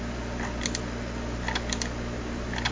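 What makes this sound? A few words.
computer mouse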